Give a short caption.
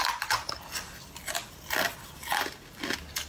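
A person biting into and chewing a large block of hard clear ice: many sharp, irregular cracks and crunches.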